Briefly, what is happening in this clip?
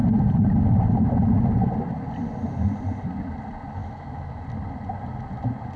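Scuba diver breathing through a regulator, heard underwater.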